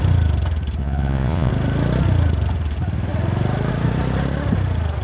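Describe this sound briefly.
Motorcycle engine running in gear with the bike on its stand, spinning the rear wheel and a fan blade rigged to it. The revs rise and fall slowly several times, with a whining tone over the engine's steady drone.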